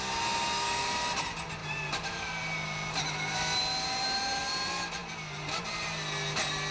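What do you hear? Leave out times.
Porsche 991 GT3 Cup racing car's naturally aspirated flat-six idling.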